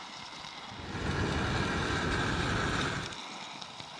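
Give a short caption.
Garden-railway model train running along its track, heard from a wagon it is pulling: steady rattling and clicking of wheels over the rails.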